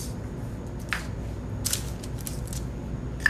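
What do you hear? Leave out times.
Washi tape being handled, cut with scissors and pressed onto planner paper: scattered faint rustles and light clicks.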